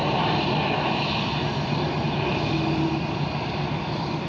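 Jet airliner's engines running, a loud steady noise that eases slightly towards the end.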